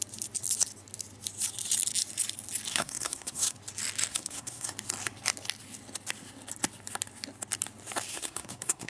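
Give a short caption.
Foil-backed gum wrapper crinkling and crackling under the fingers as it is flattened and creased, in many short, irregular crackles.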